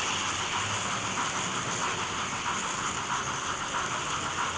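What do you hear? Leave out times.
OO gauge model train running close by on the track: a steady rattle and whirr of wheels and motor, with rapid fine clicking from the wheels over the rails.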